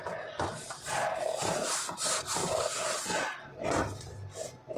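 Hands kneading a crumbly flour dough in a stainless steel platter: an uneven rubbing and scraping of dough against the metal, with two sharper knocks, the louder about four seconds in.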